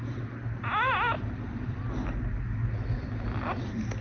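A newborn American bully puppy gives one short, wavering whimper about a second in, over a steady low hum.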